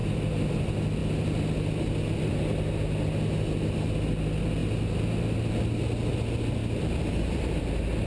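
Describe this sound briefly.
Piston engine and propeller of a single-engine light aircraft heard from inside the cockpit in flight, a steady loud drone.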